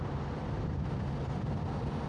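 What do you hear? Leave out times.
Car driving with a front window rolled down: wind rushing in through the open window over a steady low hum of engine and road noise.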